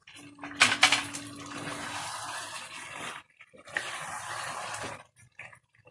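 Wooden spatula stirring chicken pieces through thick gravy in a non-stick pan: wet squelching and scraping in stretches of a second or two with short pauses between them.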